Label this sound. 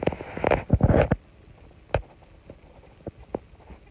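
handling noise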